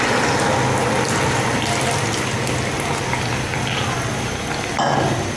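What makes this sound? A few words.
sizzling syrup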